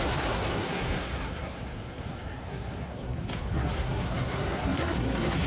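Small sea waves washing and sloshing around in shallow surf, with wind rumbling on the microphone; it swells louder near the end.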